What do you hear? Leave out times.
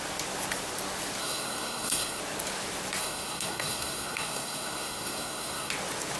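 Small metal clicks and taps of a screwdriver working the little screws of a Biax scraper's tool-holder block, scattered and irregular.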